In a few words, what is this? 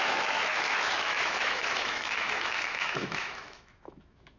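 audience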